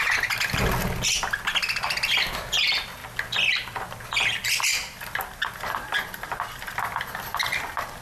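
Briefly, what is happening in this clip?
A flock of caged budgerigars chattering and chirping.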